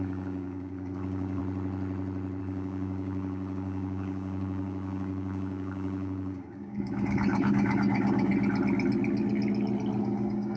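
A 2020 Chrysler 300S's 5.7-litre HEMI V8 cold-starts about six and a half seconds in, through Carven R mufflers and 5-inch tips. The exhaust flares up loud on the start, then eases into a fast, pulsing cold idle. Before the start there is a steady low hum.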